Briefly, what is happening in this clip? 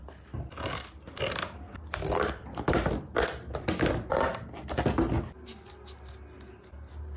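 Scissors cutting cardboard.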